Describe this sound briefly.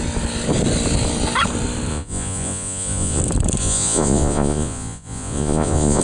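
Quad ATV engine running, heavily mixed with wind buffeting the microphone.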